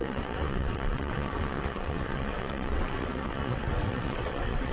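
A car on the move: a steady low rumble of engine and road noise.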